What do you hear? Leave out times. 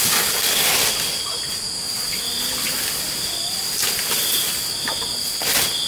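Steady chirring of insects.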